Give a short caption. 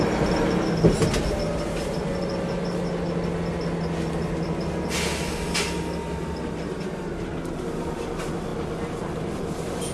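Single-deck diesel bus heard from inside the saloon, its engine running with a steady drone.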